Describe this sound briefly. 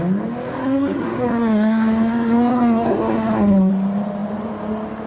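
Ford Mustang engines revving hard in about four surges, each rising and falling in pitch, with tyres squealing and skidding through burnouts and slides.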